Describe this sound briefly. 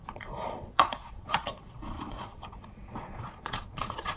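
Plastic and foil toy packaging crinkling and rustling in the hands, with scattered sharp crackles and small tearing sounds.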